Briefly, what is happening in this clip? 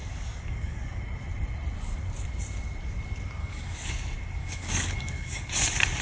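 Fabric of a QuickDraw Mojave pop-up tent rustling and flapping in rapid, irregular bursts as it is collapsed, twisted into a coil and stuffed into its carry bag.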